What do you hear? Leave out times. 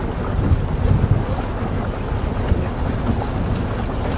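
A boat's motor running steadily at low speed, with water washing against the hull.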